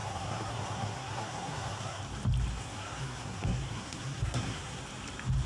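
Mala broth simmering in a wok as a silicone spatula stirs it through the vegetables, with liquid sloshing and four dull thumps of the spatula and pan.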